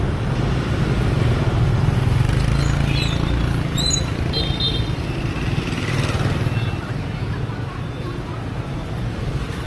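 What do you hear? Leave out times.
Street traffic, mostly motorbikes and scooters running past.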